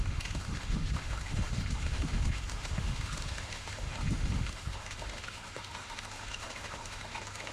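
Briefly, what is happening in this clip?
Water trickling and splashing steadily into a garden koi pond, over a steady low hum.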